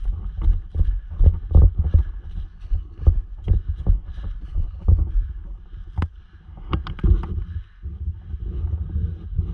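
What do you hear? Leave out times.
Handling noise from a body-worn action camera as its wearer moves over ground thick with dry leaves: dense, uneven low thumps and knocks from steps and gear jostling.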